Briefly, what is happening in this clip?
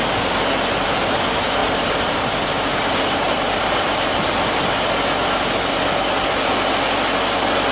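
Sawmill machinery running steadily while sawing a large log into slabs.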